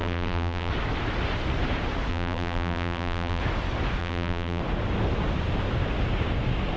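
Strong wind buffeting the microphone in wild, wet weather: a loud, steady rush with a heavy low rumble underneath.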